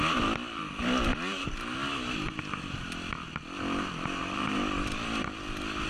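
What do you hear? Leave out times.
2003 Yamaha YZ250F single-cylinder four-stroke dirt bike engine being ridden hard, its pitch rising and falling over and over as the throttle is worked.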